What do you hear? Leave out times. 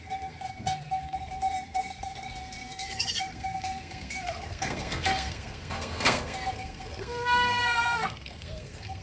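Goats bleating, about four calls.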